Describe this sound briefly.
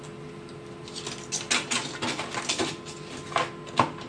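A cat rummaging in a wooden box among plastic packets: runs of quick clicks and crinkles as it paws and noses the packaging.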